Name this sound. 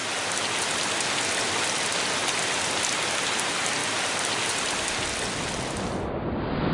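rain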